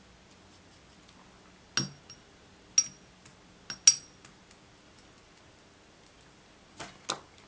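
Paintbrush clinking against a small glass water jar as it is rinsed: a handful of sharp, ringing taps over about two seconds. A few softer knocks follow near the end as the brush is put down.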